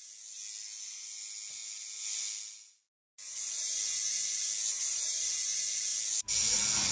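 Pen-style tattoo machine running close up, heard as a steady hiss over a low hum, in edited pieces that break off about three seconds in and again, briefly, past six seconds; the last piece is louder and deeper.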